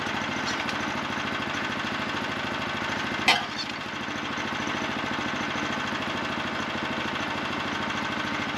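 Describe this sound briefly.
An engine idling steadily.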